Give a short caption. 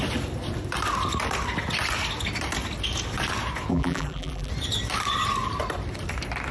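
Speedball rally: sharp smacks of paddles hitting the ball tethered to the central pole, following each other in quick succession, some with a short ringing after them.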